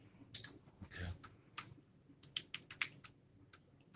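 Light, irregular clicks and taps from a handheld phone being handled and tapped, with a quick run of them about two and a half seconds in.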